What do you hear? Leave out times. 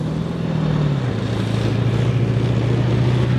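A British Warrior tracked infantry fighting vehicle driving along a dirt track.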